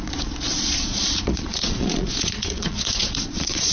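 Plastic shrink-wrap film crinkling and crackling as a knife pierces it and slits it open along the edge of a box, with many small crackles throughout.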